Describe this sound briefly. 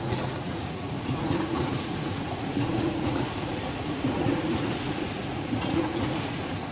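Rose tea pillow-packaging machine running: a steady mechanical rattle with occasional sharper clicks.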